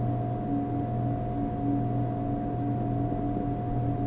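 A steady hum: a constant mid-pitched whine over a low drone, unchanging throughout.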